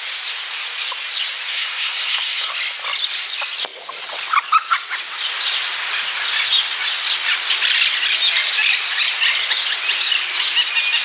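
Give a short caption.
Many small birds chirping at once in a dense, continuous chorus of short, high chirps.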